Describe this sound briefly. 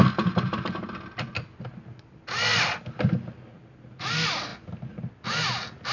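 Small cordless electric screwdriver driving a screw into a 3D-printed plastic part in short bursts, each a brief whine that rises and falls in pitch.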